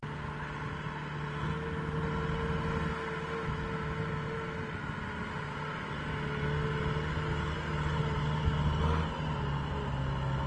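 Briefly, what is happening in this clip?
Kubota M6040SU tractor's diesel engine running under load, pulling a trailer of rice sacks through sticky paddy mud.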